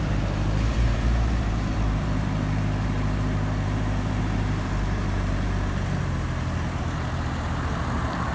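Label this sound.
motorhome engine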